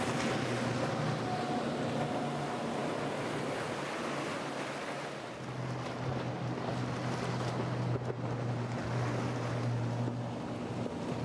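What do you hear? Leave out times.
Outboard-powered center-console boats running at speed, one after another: a steady low engine drone under the rush of spray and wind on the microphone.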